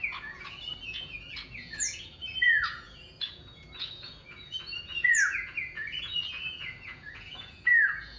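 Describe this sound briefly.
Common iora (cipoh) calling.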